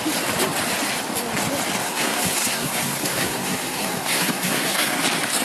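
Children scuffling in the snow: footsteps crunching and shuffling in snow, with children's voices now and then over a steady outdoor hiss. It cuts off abruptly at the end.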